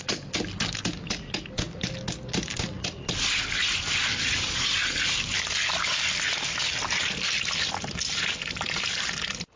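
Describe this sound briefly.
Boiled freshwater snail shells cracking under a hand pressed on a wet stone surface.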